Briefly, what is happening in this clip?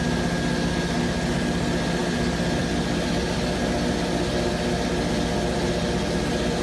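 Belt-driven piston air compressor running steadily under load, pumping air into its tank. Its three-phase electric motor is running on power from a single-phase transformer-generator.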